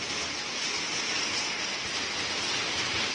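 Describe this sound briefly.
Heavy rain falling steadily, hissing on the wet pavement and pattering on the tin roof of a covered walkway.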